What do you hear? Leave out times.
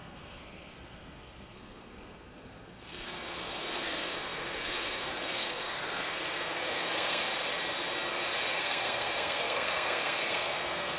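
Airbus A330-200's jet engines fading as it climbs away.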